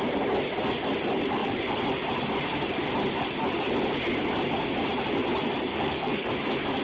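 Engine of a 1954 Chevrolet truck running steadily, loud and without a change in speed, its exhaust passing through a pair of mufflers on the bare chassis.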